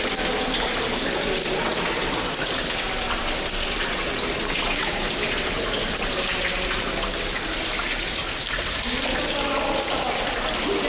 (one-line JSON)
{"title": "Estr. do Convento, Tomar, Portugal - Convento de Cristo Fountain", "date": "2017-09-20 17:32:00", "description": "Convento de Cristo in Tomar. Hall with fountain on the center, water running, people walking and talking resonating in the space. Recorded with a pairt of Primo 172 in AB stereo configuration onto a SD mixpre6.", "latitude": "39.60", "longitude": "-8.42", "altitude": "115", "timezone": "Europe/Lisbon"}